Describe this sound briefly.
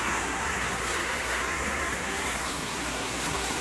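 Small sea waves washing and breaking on shoreline rocks.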